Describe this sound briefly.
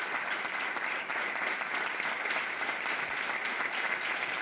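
Audience applause, steady and unbroken.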